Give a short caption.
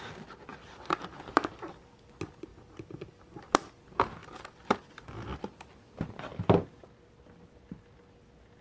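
Scissors snipping and packaging crinkling as a doll's handbag accessory is cut free from the cardboard box insert.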